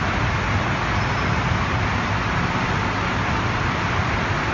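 Steady low rumble with a hiss on an underground metro station platform, with no distinct events.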